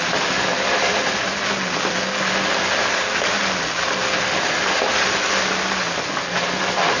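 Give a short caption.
Upright vacuum cleaner running over a pile of crunchy glitter and confetti debris.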